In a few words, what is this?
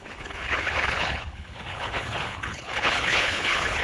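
snow sliding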